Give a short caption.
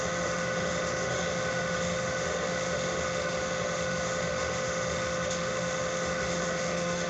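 Steady electrical hum made of several unchanging tones over a faint hiss, without change or break.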